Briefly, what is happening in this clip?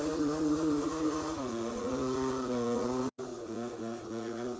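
Small motorcycle engine revving up and down again and again while riding off-road.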